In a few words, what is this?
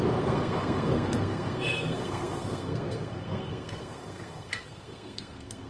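traffic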